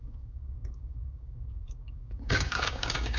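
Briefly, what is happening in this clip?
Foil blind-bag packet crinkling as it is handled.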